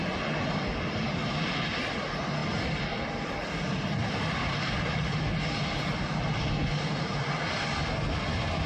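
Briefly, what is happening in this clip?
ANA Boeing 787 jetliner's Rolls-Royce Trent 1000 turbofan engines running at taxi power close by: a loud, steady jet rumble with a faint high whine.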